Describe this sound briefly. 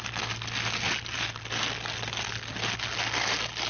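Thin clear plastic packaging crinkling and crackling as it is pulled open by hand to free a small toy fan.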